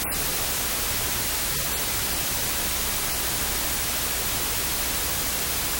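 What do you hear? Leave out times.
Steady hiss of static filling the whole sound range, with no speech audible. The hiss drops out for an instant a few times.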